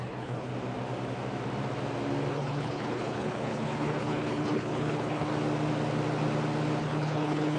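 Transistorized variable-speed Rotobroil box fan running with a steady rush of air and a low hum; about two to three seconds in the hum steps up in pitch and the fan grows a little louder as its speed dial is turned up.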